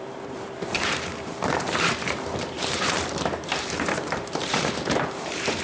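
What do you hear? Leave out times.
Hands rubbing soft duck fat and tossing raw sweet potato fries on a parchment-lined metal sheet pan.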